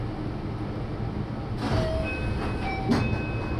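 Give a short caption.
JR Shikoku 5000-series train running, heard from inside the leading car: a steady low rumble of wheels on rail with scattered clicks.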